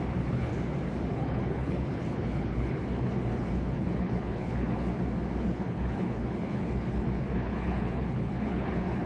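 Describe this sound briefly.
Alstom Metropolis C830C metro train running at speed through an underground tunnel, heard inside the carriage: a steady, loud noise of wheels on rail with a low hum underneath.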